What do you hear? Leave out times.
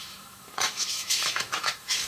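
Hands handling a paper instruction booklet and a plastic toy track piece: scattered light clicks and rustles.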